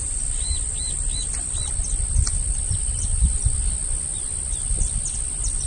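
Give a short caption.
Open-country ambience.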